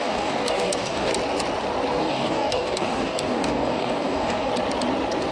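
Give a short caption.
A long G scale model freight train rolls past: a steady rolling rumble of the cars' wheels on the track.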